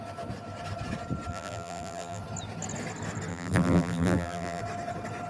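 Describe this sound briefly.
A moving vehicle heard from on board.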